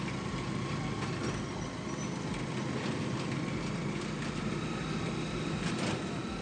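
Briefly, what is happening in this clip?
Small motorcycle engine of a tricycle running as it rides along a street, its pitch rising several times as it speeds up.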